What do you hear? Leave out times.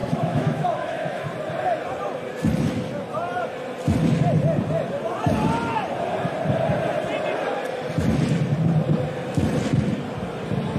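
Football stadium ambience: a crowd of supporters singing and chanting steadily, with scattered shouts and occasional sharp thuds of the ball being kicked.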